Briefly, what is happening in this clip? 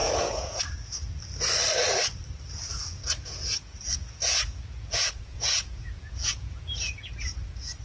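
Oil paint being worked onto a large canvas in many short, irregular scraping strokes, some coming in quick runs.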